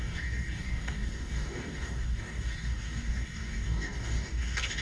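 A small animal calling: a quick series of short, rising chirps, about three a second, over a low steady rumble.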